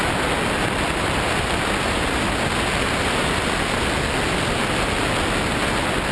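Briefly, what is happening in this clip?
Steady rush of wind over the microphone of a wing-mounted camera on a hang glider in flight, a constant loud hiss with no change in level.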